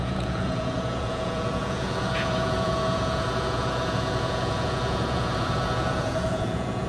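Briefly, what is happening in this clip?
A steady mechanical hum with one constant mid-pitched tone under it, and two faint clicks later on.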